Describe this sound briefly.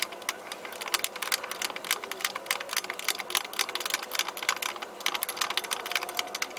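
An 18 mm wrench working a rear brake caliper bracket bolt loose, with a long run of rapid metallic clicks and ticks.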